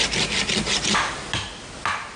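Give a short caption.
Rustling and light snapping in dry leaf litter.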